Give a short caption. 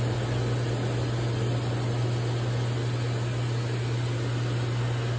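Hydromassage bed running.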